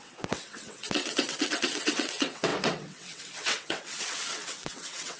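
Handling noise: three sharp clicks, about half a second, just over a second and about five seconds in, with a run of small ticks and rustling in between.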